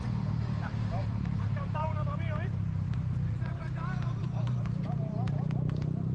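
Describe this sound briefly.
Pickup basketball on a concrete court: players' scattered shouts and calls, with sharp knocks of the ball bouncing.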